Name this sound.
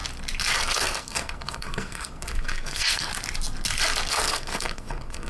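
foil wrapper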